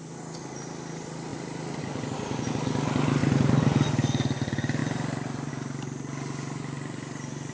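A motor vehicle engine passing by on the road, growing louder to about halfway, then fading away.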